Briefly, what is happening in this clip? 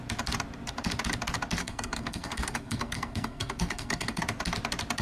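Rapid, dense clicking of fast typing on a computer keyboard.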